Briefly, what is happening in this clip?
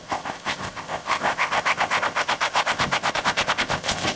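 Plastic bread cutter and a slice of white bread handled on a table: scattered light clicks and taps of the plastic, and the rustle of crust being pulled and torn away.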